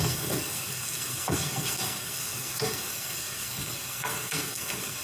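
Country Crock butter sizzling faintly as it melts in a hot nonstick skillet, with a metal spoon clicking against the pan about five times as the butter is pushed around.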